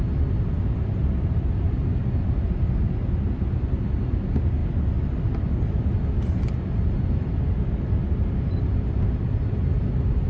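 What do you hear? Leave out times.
Steady low cabin rumble of a Boeing 787-8 on final approach, heard from a window seat beside the wing: airflow and the Rolls-Royce Trent 1000 engines running.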